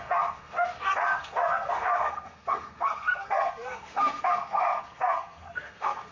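Dog barking repeatedly and steadily, about three short barks a second.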